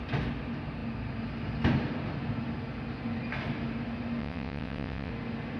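A MAN TGM 26.340 refuse truck's six-cylinder diesel engine running at a steady speed while its side-loader body works, with three knocks, the loudest about one and a half seconds in.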